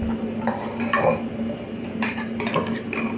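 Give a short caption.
Kitchen utensils knocking and clinking.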